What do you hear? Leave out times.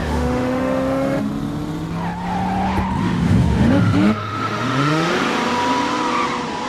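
Cars' engines revving hard, rising and falling in pitch again and again, with tire squeals and skids, in an edited sequence that cuts abruptly between shots.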